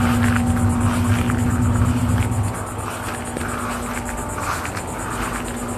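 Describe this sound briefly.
Outdoor insects chirping in rapid repeated strokes over a steady low mechanical hum.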